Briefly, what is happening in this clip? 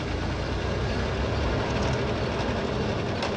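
An open-top Jeep driving along a road: its engine runs steadily under wind and road noise.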